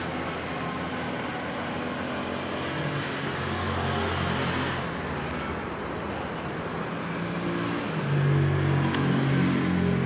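An engine running, with a steady hiss over its low hum, swelling louder twice: about four seconds in and again from about eight seconds in.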